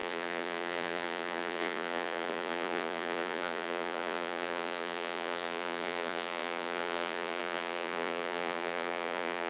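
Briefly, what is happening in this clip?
Freight train's wagons rolling past on the station tracks: a steady rumble of wheels on rail.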